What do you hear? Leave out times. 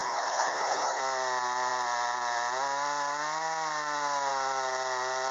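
Ported Chinese-made two-stroke chainsaw revving up and cutting through a log.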